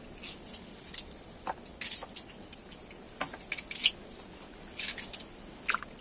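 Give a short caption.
Knife cutting small potatoes into wedges by hand: faint irregular clicks and taps of the blade through the potatoes and of the pieces dropping into a metal bowl, with small clusters of knocks a few times.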